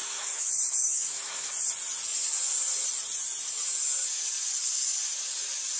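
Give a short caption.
Handheld angle grinder with an abrasive disc grinding the surface of a wooden beam: a loud rasping hiss over the motor's whine in two long runs.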